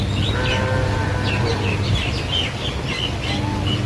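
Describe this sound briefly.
Small birds chirping in quick, scattered notes over a steady low hum.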